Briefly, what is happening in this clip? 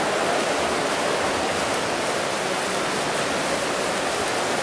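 Steady rushing splash of water churned by a pack of water polo players swimming hard freestyle across the pool.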